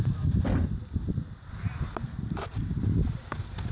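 Wind and handling noise on a phone microphone carried outdoors, with a sharp click about three-quarters of a second in and a few lighter clicks later.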